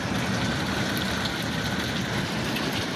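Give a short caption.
Small hailstones falling heavily, a steady rushing hiss with a few faint clicks of stones striking car bodies and roofs.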